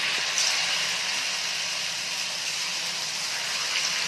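Spoonfuls of wheat-flour and onion batter frying in a pan of hot oil, the oil sizzling and bubbling steadily around the fritters. The sound cuts off suddenly at the very end.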